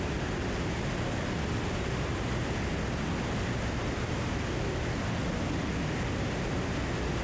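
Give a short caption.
Cirrus SR22 single-engine airplane in cruise flight: a steady, loud rush of engine, propeller and airflow noise, with a low drone from the six-cylinder Continental engine underneath and no change in pitch.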